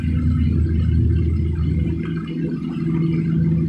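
A steady low mechanical hum, like a distant engine. Its lowest part fades about halfway through while a slightly higher steady tone carries on.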